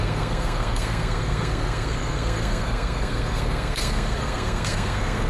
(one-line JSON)
{"title": "太麻里街74-78號, Tavualje St., Taimali Township - Construction sound", "date": "2018-03-28 15:00:00", "description": "Construction sound, Demolition of the house, Small town street\nBinaural recordings, Sony PCM D100+ Soundman OKM II", "latitude": "22.61", "longitude": "121.01", "altitude": "15", "timezone": "Asia/Taipei"}